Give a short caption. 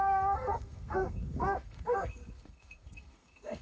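A dog giving voice: a rising-and-falling yelp.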